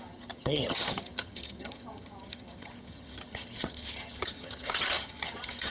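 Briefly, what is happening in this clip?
Plastic Pokémon Dragon Vault blister packaging being handled and pried open: irregular crinkling and crackling, with a few louder rustling bursts.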